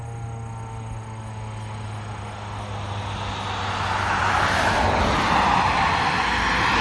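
A vehicle passing by, its noise swelling over a few seconds to a peak near the end and then fading. At the start, the faint falling tones of the ASC T-128 siren winding down after its test die away.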